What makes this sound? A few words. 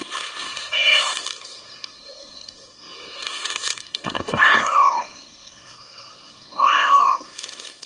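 cat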